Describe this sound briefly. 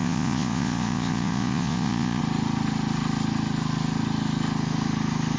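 Small petrol engine of a walk-behind rotary tiller running steadily while its tines churn the soil.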